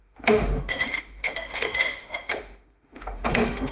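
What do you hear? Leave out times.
Metal wrench clinking and clanking against the brass valve caps of a pressure washer pump as they are worked loose, in several separate bouts of sharp metallic clicks with a short ring.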